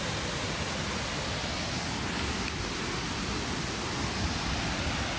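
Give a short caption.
Steady, dense rush of Nugget Falls, a large waterfall, heard close to its base.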